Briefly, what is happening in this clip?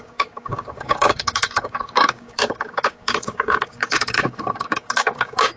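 Screws being worked out of the sheet-metal bottom cover of a Pioneer SX-3800 stereo receiver and set down on a wooden bench.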